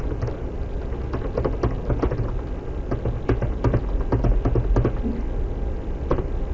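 Computer keyboard typing: faint keystrokes in short irregular runs with brief pauses between them.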